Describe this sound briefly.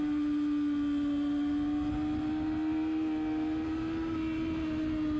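Sport motorcycle engine running hard at high revs, its pitch creeping slowly upward, with wind rush at speed.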